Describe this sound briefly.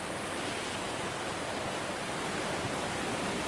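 Sea surf washing over and around shoreline rocks.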